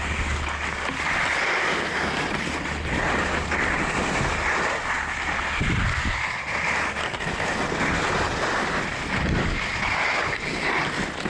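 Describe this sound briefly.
Alpine skis scraping and chattering through chopped-up, tracked snow on a downhill run, the hiss swelling and easing with each turn, with wind buffeting the microphone.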